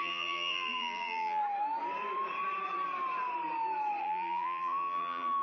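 A siren wailing, its tone sliding slowly up and down about every two and a half seconds. It starts abruptly just after the start and is the loudest sound, with voices underneath.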